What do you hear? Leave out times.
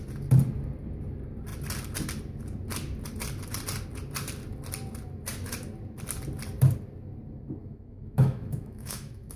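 A 3x3 speed cube being turned fast by hand, giving dense runs of plastic clicking and clacking.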